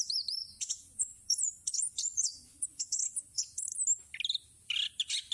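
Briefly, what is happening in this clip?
Chestnut-capped thrush (anis kembang) singing vigorously while in moult: a rapid, varied stream of high chirps, whistles and trills.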